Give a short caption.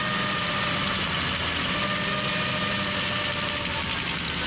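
Carlton 7015 tracked stump grinder running hard with its cutter wheel grinding into a stump.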